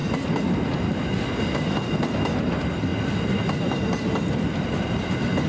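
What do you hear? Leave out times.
Grain hopper wagons of a long freight train rolling past close by: a steady, loud rumble of steel wheels on the rails, with a thin, steady high-pitched squeal over it.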